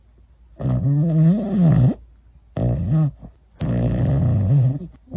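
French bulldog snoring: a string of long, low snores with short pauses between them.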